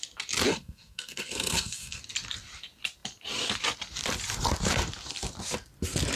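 Box cutter slicing through packing tape and plastic stretch wrap on a cardboard box, with ripping and crinkling as the cardboard flaps are pulled open. A sharp thump about four and a half seconds in.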